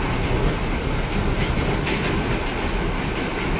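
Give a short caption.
Passenger-car interior of a ČD class 475 'Žabotlam' electric multiple unit on the move: the steady rumble of wheels and running gear on the track.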